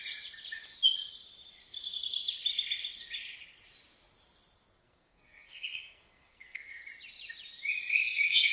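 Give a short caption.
Songbirds singing: one short high phrase after another, with rapid trills and chirps that overlap at times.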